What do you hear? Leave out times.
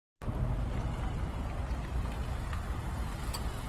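A Honda sedan's engine running low and steady as the car creeps up slowly.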